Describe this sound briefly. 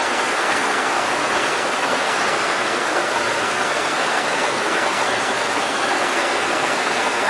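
Small waterfall: a thin curtain of water falling onto rocks and splashing into a pool, a steady, unchanging rush and splash.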